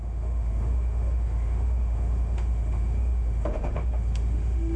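Mitsubishi Lancer Evolution IX rally car's turbocharged 2.0-litre four-cylinder idling steadily with the car standing still, heard from inside the cabin. A few sharp clicks come in the middle, and a steady tone sounds for about a second near the end.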